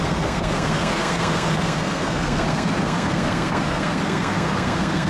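A steady rushing noise, with a few faint taps spaced a second or two apart from footsteps on a corrugated-metal footbridge.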